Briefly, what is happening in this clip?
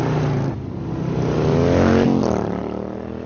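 Off-road engines of a quad bike and dirt bikes driving past. A loud rumble comes first.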